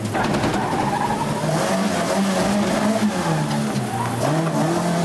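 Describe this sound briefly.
Mk1 Ford Escort rally car's engine heard from inside the cabin, revving hard and falling back again and again as the driver works through the gears.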